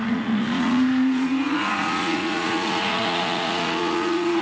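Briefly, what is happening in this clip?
BMW E30's 2.7-litre straight-six held at high revs while the rear tyres spin and squeal in a smoky burnout and donuts.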